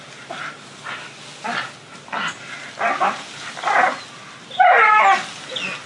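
A dog barking in a string of short bursts, about one every half second to second. The loudest and longest bark comes about four and a half seconds in.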